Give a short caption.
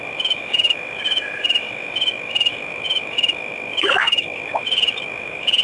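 Night chorus of crickets and other insects.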